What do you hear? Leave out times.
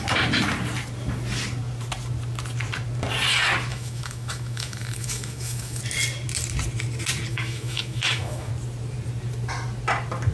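Plastic-and-card blister pack of a CR2032 coin battery being crinkled and torn open by hand, with scattered small clicks.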